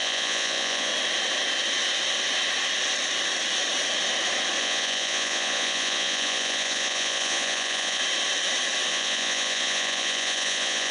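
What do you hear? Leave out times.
A Boeing 777's twin jet engines running at taxi idle.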